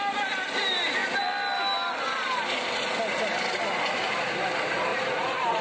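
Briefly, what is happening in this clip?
A crowd of people shouting and calling out over the steady noise of a light helicopter flying low overhead.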